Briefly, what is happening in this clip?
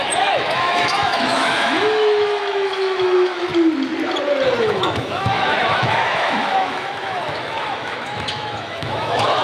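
Basketball game sound in a gymnasium: a basketball bouncing on the hardwood floor amid indistinct crowd and player voices.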